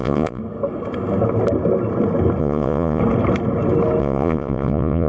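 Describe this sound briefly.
Underwater ambience.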